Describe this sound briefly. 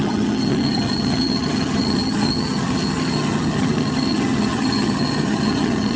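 Caterpillar D6R XL bulldozer's diesel engine running hard close by, its note dipping and recovering several times as the machine pushes into the bank, with the clatter of its steel tracks.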